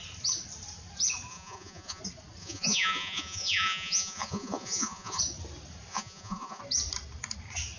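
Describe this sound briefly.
High-pitched animal calls.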